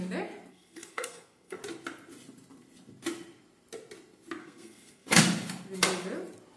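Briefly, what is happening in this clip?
Clear plastic bowl of a Philips food processor being handled and fitted onto its motor base, with sharp plastic clunks and clicks.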